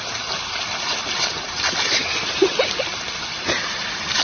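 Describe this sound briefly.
Garden hose spraying a steady stream of water onto grass, splashing as a dog bites and laps at the jet.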